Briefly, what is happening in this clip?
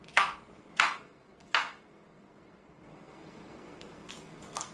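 Kitchen knife slicing cucumber on a wooden cutting board.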